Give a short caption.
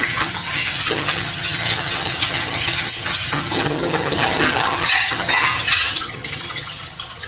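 Water running from a kitchen tap into a sink, with dishes and cutlery clattering now and then.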